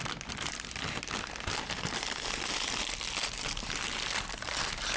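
Foil wrappers crinkling and rustling as a gold foil bag of Ferrero Moments chocolates is torn open and handled: a dense, irregular crackle.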